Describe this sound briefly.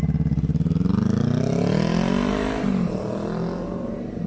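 Kawasaki Z400's parallel-twin engine running through an aftermarket slip-on exhaust.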